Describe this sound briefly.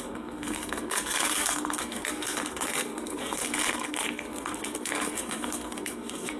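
Paper sleeve and foil wrapper of a Hershey's Cookies 'n' Creme bar being unwrapped by hand.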